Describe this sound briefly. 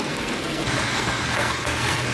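Industrial sewing machine stitching a leather boot upper: a low motor hum.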